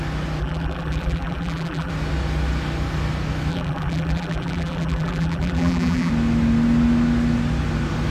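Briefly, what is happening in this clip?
Steady low mechanical hum and rumble.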